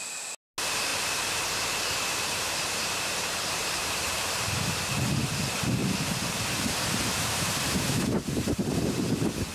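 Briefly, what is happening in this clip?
Outdoor ambience.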